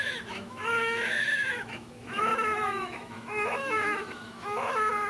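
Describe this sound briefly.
Newborn baby crying.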